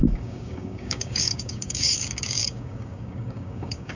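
A couple of low thumps at the start, then a few sharp clicks and a burst of rapid, high-pitched ratcheting from an ice fishing reel lasting about a second and a half while a hooked fish is being fought.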